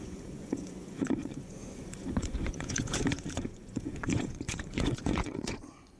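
Irregular knocks, rubs and flaps close to the microphone as a spotted seatrout is held up and turned in the hand, over a steady low hum; the knocking stops shortly before the end.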